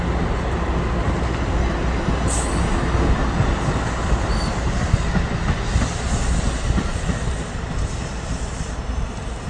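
New Jersey Transit multilevel passenger coaches rolling past and pulling away, steel wheels rumbling and clattering on the rails. A brief high wheel squeal comes about two seconds in, with more squealing in the second half.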